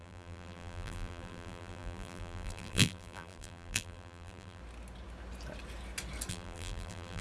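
Plastic Transformers action figure being handled and twisted during its transformation, with scattered clicks of its parts and a sharp click about two and a half seconds in and another about a second later, over a steady low hum.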